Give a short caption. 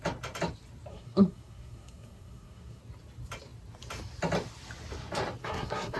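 Close-miked eating sounds: a bite into a fast-food sandwich and chewing, with scattered wet mouth clicks and smacks.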